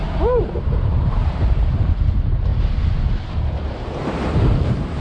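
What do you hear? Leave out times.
Center-console boat (a 2019 Sea Hunt BX 22 BR) running fast over open ocean: wind buffeting the microphone and water rushing along the hull, steady and loud.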